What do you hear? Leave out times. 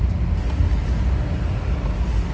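Car driving slowly: a steady low rumble of engine and tyres.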